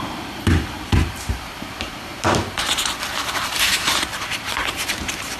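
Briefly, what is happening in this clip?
Cardboard gift box being opened by hand: a few sharp knocks as the box and lid are handled, with scraping and rustling of card and the paper sheet over the contents in between.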